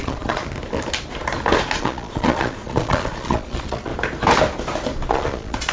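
A wrapped trading card pack being handled, its wrapper giving soft, irregular crinkles and rustles.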